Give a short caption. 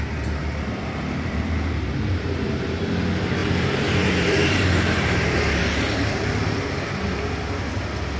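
City street traffic.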